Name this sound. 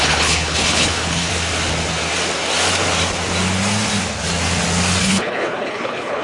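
truck engine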